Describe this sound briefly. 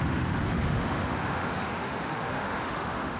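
Strong gusty thunderstorm wind rushing through the trees.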